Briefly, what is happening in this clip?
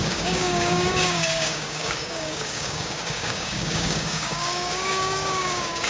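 Shopping cart rolling fast over a hard store floor, a steady rumble and rattle of its wheels and wire basket.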